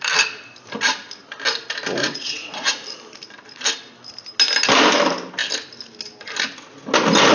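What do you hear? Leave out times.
Scattered metallic clinks and knocks of loose bolts and hand tools on a small engine's crankcase.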